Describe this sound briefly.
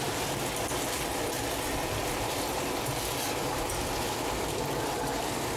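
A saucepan of water at a rolling boil on a gas hob, a steady bubbling, with spaghetti being stirred in.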